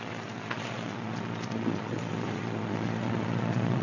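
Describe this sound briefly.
Steady low machinery hum from a moored littoral combat ship, with wind buffeting the microphone.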